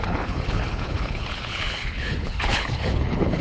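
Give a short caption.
Wind buffeting the microphone as a mountain bike runs down a dirt trail, with steady tyre rumble and scattered knocks and rattles as the bike goes over bumps.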